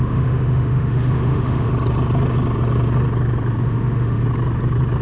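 A small boat's motor running steadily at trolling speed, a low, even drone.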